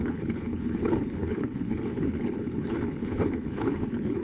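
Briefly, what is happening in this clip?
Wind rushing over the microphone of a bike-mounted action camera while riding a mountain bike, with the tyres rolling over snow and scattered clicks and rattles from the bike.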